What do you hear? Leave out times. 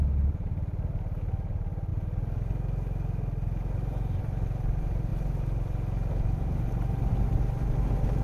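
A vehicle's engine running with road noise as it drives along a wet road.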